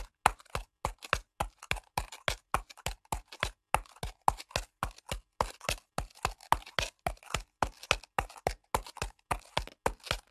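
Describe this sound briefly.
A horse's hooves striking concrete at a fast walk.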